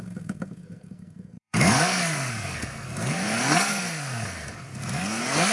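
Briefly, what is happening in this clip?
Three motorcycle exhaust recordings in turn. First, a Yamaha Tracer 7's parallel-twin engine through an Akrapovic exhaust, blipped a few times with the revs falling away.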